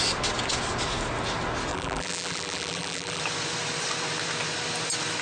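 Small handling noises of sculpture pieces being positioned on the floor: a flurry of light clicks and rustles at first, then a few faint ticks and one sharper click near the end, over a steady hiss.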